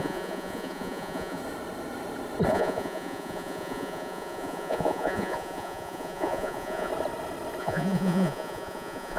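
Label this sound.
water splashing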